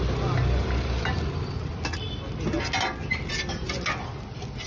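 Food sizzling on a flat steel griddle at a street stall, with a few sharp clinks of a metal utensil on the steel, the loudest about three seconds in.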